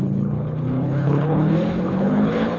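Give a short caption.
Subaru WRX STi's turbocharged flat-four, breathing through a titanium cat-back exhaust, accelerating hard, heard from inside the cabin.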